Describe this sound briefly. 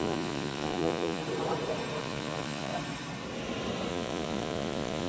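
Lockheed Martin F-35A Lightning II's jet engine running at ground idle with the jet standing still.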